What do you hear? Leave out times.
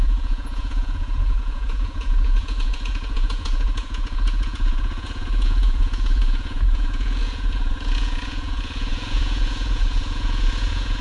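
Dirt bike engine running while riding a trail, its note rising and falling with the throttle.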